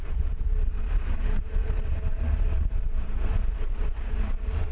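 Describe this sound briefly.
Backhoe dredger's machinery running with a steady low rumble and a faint continuous hum as it works its bucket.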